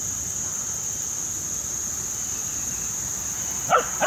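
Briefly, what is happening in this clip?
Dog barking.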